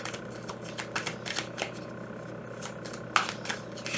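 Deck of tarot cards being shuffled by hand: a run of irregular soft card flicks and riffles, the sharpest about three and a half seconds in.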